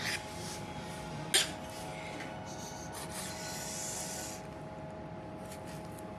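Kitchen knife working kohada (gizzard shad) fillets on a cutting board: soft scraping and rubbing, with one sharp tap about one and a half seconds in, over a steady faint hum.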